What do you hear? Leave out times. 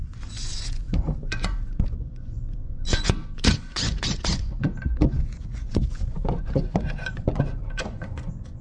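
Socket ratchet clicking in several quick runs as the bolts of a Honda HRX217 mower engine's valve cover are backed out.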